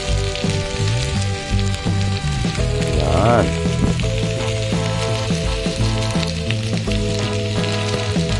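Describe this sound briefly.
Eggplant slices and onion rings sizzling in oil in a pan while a spatula stirs and scrapes them.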